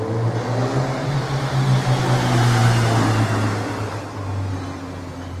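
A motor vehicle passing, its engine noise swelling to a peak about two and a half seconds in and then fading, over a steady low hum.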